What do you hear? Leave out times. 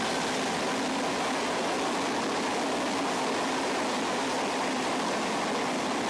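Freight train of open wagons rolling past at close range: a loud, steady rumble of wheels on rail.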